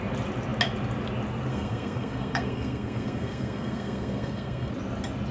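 Metal fork and spoon clinking against a ceramic bowl, with two sharp clinks about half a second in and again midway. Soft wet sounds of noodles being lifted from broth run over a steady low hum.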